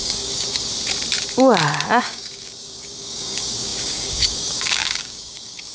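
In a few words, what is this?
metal scraping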